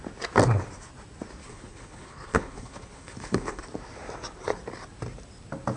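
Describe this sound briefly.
Handling noise of a phone being unboxed.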